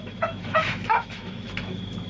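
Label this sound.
laughter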